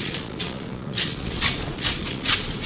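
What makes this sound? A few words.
dog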